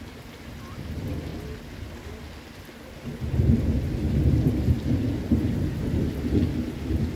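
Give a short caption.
Steady rain falling.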